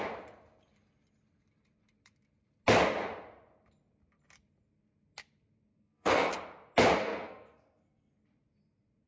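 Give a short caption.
Gunshots echoing in an indoor shooting range.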